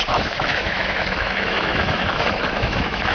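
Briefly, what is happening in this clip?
Mountain bike descending a dirt singletrack: wind buffeting the camera microphone over a steady rumble of tyres on the trail, with scattered clacks and rattles from the bike over bumps.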